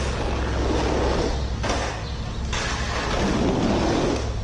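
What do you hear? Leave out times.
Skid-steer loader's engine running steadily while its bucket scrapes manure along the concrete alley, the scraping noise rising and falling.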